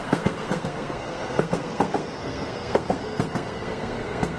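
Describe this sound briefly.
Electric trains running through on several tracks.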